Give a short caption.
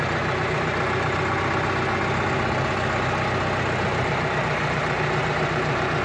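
Tractor engine running steadily at a constant speed, close to the operator's seat.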